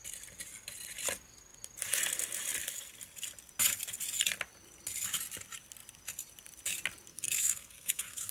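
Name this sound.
grill net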